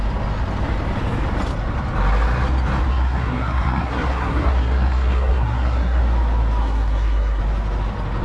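Zetor 7245 tractor's four-cylinder diesel engine running while driving, heard from inside the cab as a steady low drone, with a brief dip in level about seven and a half seconds in.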